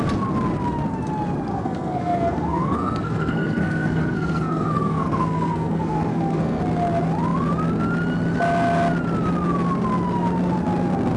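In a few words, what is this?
police siren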